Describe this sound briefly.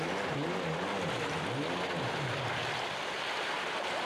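Jet ski engine running out on the water.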